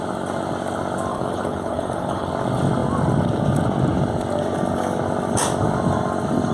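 Boat engine running steadily with an even low hum, and one sharp click about five and a half seconds in.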